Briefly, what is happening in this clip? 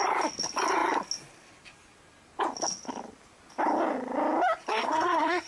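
Yorkshire terrier puppy growling, with small yips, in four bursts separated by short pauses.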